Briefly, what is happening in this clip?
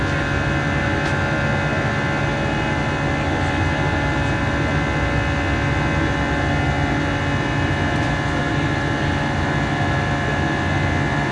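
Steady cabin noise of an Airbus A319 in the climb: the jet engines' hum and rushing airflow, with a few steady whining tones over the noise.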